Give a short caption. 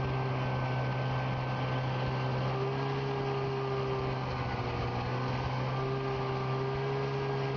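Snowmobile engine running close up while riding.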